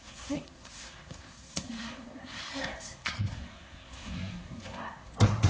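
Plastic piping bag and cling wrap rustling and crinkling as they are handled, with brief mumbled speech, and a low thump near the end as the bag is set down on the counter.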